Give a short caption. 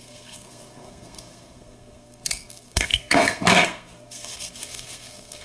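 Handling noise in a Ninja Master Prep pitcher of crushed ice: a click.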